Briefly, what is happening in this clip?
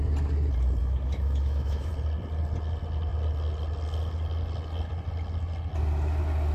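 Zetor 16145 tractor's six-cylinder turbo diesel running steadily under load while pulling a harrow across a field, with a strong, low drone.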